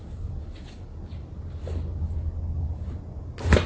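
A single sharp crack near the end as the arm is pulled in a chiropractic traction manipulation: a joint releasing (cavitation pop). A low steady hum runs underneath.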